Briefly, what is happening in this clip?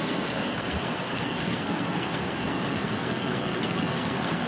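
OO gauge model goods train running past close by: a steady rumble of wagon wheels on the rails, with occasional light clicks.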